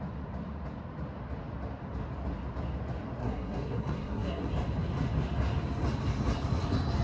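Brookville Liberty NXT streetcar running on its own power along street track, a low rumble on the rails that grows steadily louder as the car approaches and passes close by.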